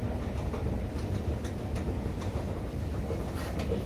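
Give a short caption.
Long station escalator running under the rider: a steady low rumble and hum from the moving steps and drive, with a few faint clicks.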